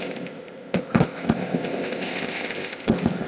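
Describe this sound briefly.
Fireworks going off.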